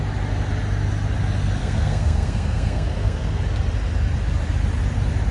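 Steady low rumble of a car engine running nearby, unchanging throughout.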